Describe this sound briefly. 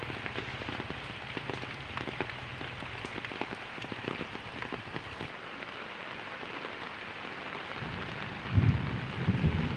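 Heavy rain falling steadily on wet, puddled ground, a dense even hiss.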